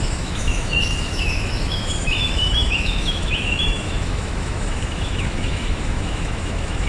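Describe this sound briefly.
Small birds singing in short, repeated chirping phrases, scattered through the whole stretch, over a steady low hiss of background noise from the trail camera's microphone.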